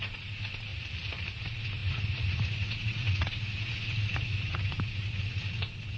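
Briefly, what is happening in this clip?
Evening chorus of calling insects: a steady high-pitched trill, with scattered faint clicks and a low steady hum underneath.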